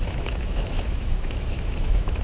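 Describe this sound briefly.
Dry leaf litter and twigs rustling and crackling in many small irregular clicks, with a low rumble underneath.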